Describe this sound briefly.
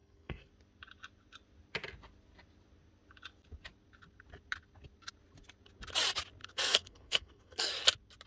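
A workshop air compressor's motor running with a steady low hum.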